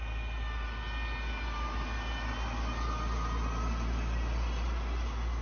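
Diesel engine of heavy earthmoving machinery running, with a steady low rumble and a faint whine above it.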